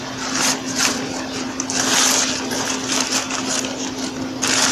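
Intermittent rustling and scraping as an umbrella's fabric canopy and metal frame are handled, in short scratchy bursts, the loudest about two seconds in and another near the end, over a faint steady hum.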